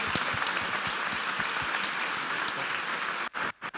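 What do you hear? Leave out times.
An audience applauding, a dense patter of many hands clapping.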